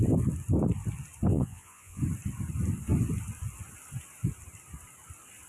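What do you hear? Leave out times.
Heavy monsoon rain hissing steadily, with irregular gusts of wind buffeting the phone microphone in low bursts several times.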